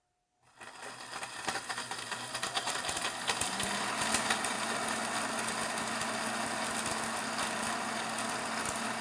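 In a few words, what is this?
blender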